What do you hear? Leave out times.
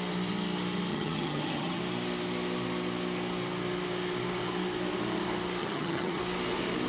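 Breville Dual Boiler espresso machine purging: its pump hums steadily as water runs through the group head.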